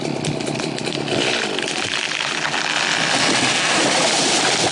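Two-stroke chainsaw cutting into a larch trunk, the engine running under load with its pitch wavering and growing louder in the second half. The sawyer finds the chain not quite sharp.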